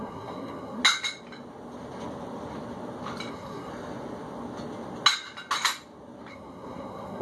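Metal dumbbells clinking together as they meet at the top of chest flys. There is one ringing clink about a second in, and two more close together around five seconds in.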